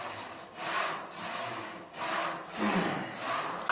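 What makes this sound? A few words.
weightlifting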